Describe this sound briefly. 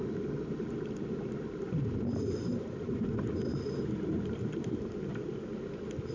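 Underwater noise picked up by a submerged camera: a steady low rumble, with short high hisses a few times.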